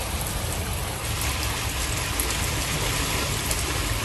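Steady rain falling, an even hiss over a low, constant rumble.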